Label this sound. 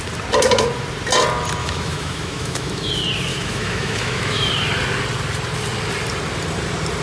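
background rumble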